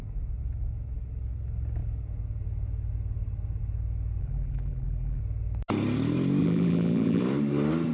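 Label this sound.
car engine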